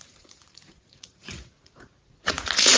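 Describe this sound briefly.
Hands squeezing, kneading and stretching a large mass of glossy slime mixed with small foam beads, making sticky squelching and popping sounds.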